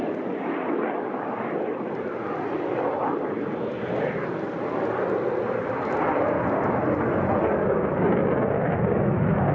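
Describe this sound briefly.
Jet noise from the JF-17 Thunder fighter's single Klimov RD-93 turbofan as it flies aerobatic manoeuvres overhead.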